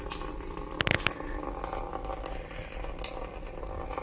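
Lever briquette press squeezing a wet sawdust and coffee-grounds mix, pressing the water out. It is faint, with a short crackling squelch about a second in.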